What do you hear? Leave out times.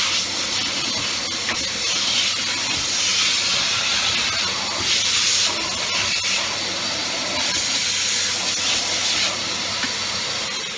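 Cylinder vacuum cleaner running, drawing air through its bare hose; a steady hum under a hiss that shifts and brightens now and then as the hose end is moved about.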